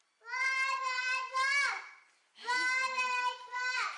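A toddler's high voice singing two long held notes without words, each about a second and a half long; the first bends upward at its end.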